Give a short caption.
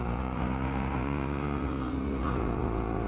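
Motorcycle engine pulling under acceleration.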